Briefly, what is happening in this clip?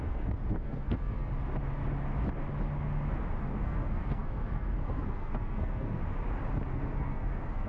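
Engine-swapped Rover Metro running on its Lotus Elise Rover K-series engine, heard from inside the cabin under road and wind noise.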